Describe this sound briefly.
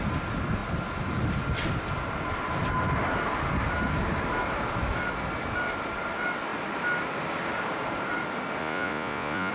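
Twin-engine jet airliners at takeoff power.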